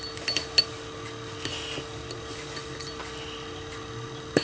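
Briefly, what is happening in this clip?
Syringe flushing fluid through a rear windscreen washer nozzle held under liquid in a drinking glass, to clear a blocked nozzle.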